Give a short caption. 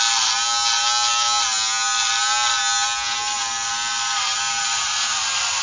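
Braun XT5 electric trimmer buzzing steadily as it is run over the scalp, cutting short hair, its pitch wavering slightly as it moves.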